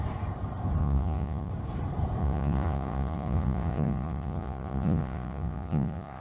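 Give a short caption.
A train running past.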